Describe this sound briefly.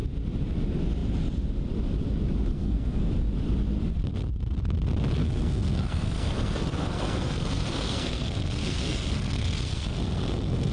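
Loud, steady wind buffeting a helmet-mounted camera's microphone, with a small jump plane's engine rumbling under it at the open door.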